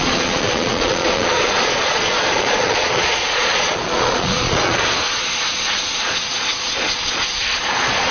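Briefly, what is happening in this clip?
Pet dryer blowing air through its hose nozzle onto a wet dog's coat: a steady rushing hiss.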